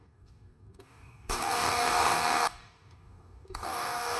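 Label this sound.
welding arc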